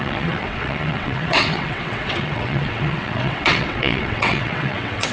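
Spoon and fork clinking against a ceramic plate while eating, about five sharp clinks spread over the last four seconds, over a steady low hum.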